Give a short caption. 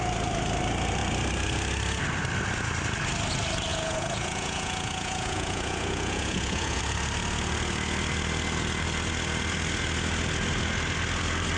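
Go-kart engine running hard, its pitch falling and rising again several times as engine speed drops and picks back up, over a steady rushing noise.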